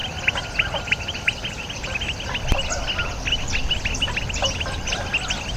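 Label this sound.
animal chorus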